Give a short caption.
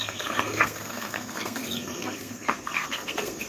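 Ducks feeding on pearl millet from a steel plate: irregular clicks and taps of bills striking the metal plate and dabbling through the grain, with a few faint high chirps now and then.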